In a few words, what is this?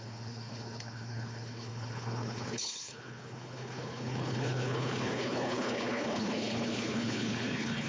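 electrical tape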